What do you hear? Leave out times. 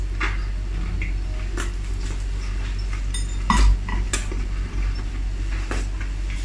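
A person chewing a mouthful of crisp-baked hot dog bun and sausage: faint scattered mouth clicks and smacks.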